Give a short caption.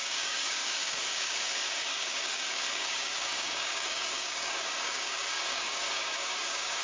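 Oxy-fuel cutting torch hissing steadily as it burns through steel plate.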